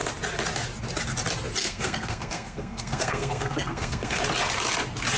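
Close-miked eating sounds: irregular crisp crunching and crackling from biting and chewing fresh lettuce wraps, mixed with the rustle of a butter-cookie packet being opened and handled.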